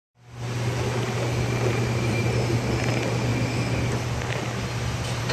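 Warehouse forklift running with a steady low hum and a constant hiss as it comes down, with a few faint ticks in the second half.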